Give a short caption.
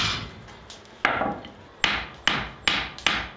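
A blacksmith's hammer strikes a red-hot steel pickaxe head over a round drift in its eye, on an anvil. The blows are sharp, ringing clangs.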